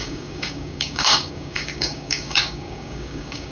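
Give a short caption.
Translucent plastic magnetic building tiles clicking together as they are handled, set down and snapped into place: about ten light, irregular clicks.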